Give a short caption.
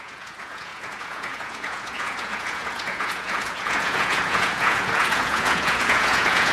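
Silence.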